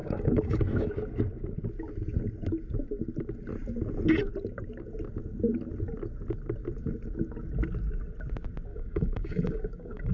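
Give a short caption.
River water gurgling and sloshing close to the microphone during spearfishing, muffled, with many small knocks and scrapes.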